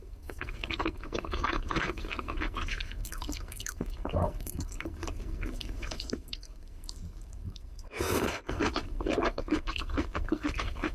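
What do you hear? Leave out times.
Close-miked eating sounds: people chewing and crunching food, with dense crackly mouth clicks, recorded in ASMR mukbang style. The sound changes abruptly a few times where one eater's clip cuts to another's.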